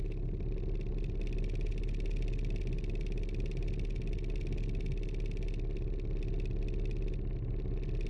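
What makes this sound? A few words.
boat engine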